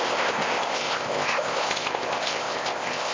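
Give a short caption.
Shallow rocky stream rushing over small cascades, a steady loud rush of water, with occasional splashing from hands dipping into it.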